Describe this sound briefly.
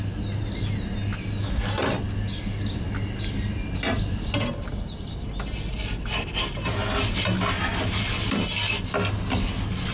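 Gas burner of an Ooni Karu 12 pizza oven running with a steady low rush, overlaid with scattered clinks and scrapes of a metal pizza peel against the oven as the pizza is turned.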